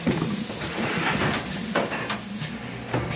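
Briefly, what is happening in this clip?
Eagle T20CF automatic case erector cycling as it forms double-wall cartons: air cylinders hiss and clack, and drive belts run underneath.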